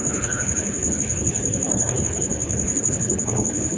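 A cricket trilling: a steady, high, rapidly pulsing note.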